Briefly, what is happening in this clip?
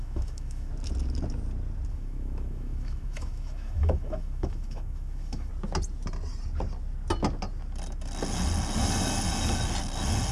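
A sailboat's inboard engine idling with a steady low rumble, while lines and deck fittings give off scattered knocks and clicks as they are handled.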